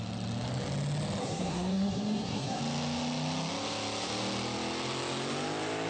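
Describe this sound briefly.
Supercharged engine of a pulling pickup truck running hard under load.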